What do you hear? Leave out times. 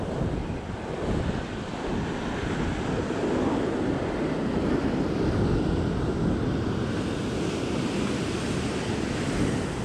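Ocean surf surging and washing against a rock ledge in a steady rush, mixed with wind buffeting the microphone.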